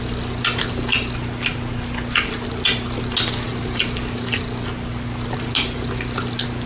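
Close-miked eating sounds of sticky, sauce-glazed beef ribs: about eight short wet smacks and clicks scattered over several seconds, over a faint steady low hum.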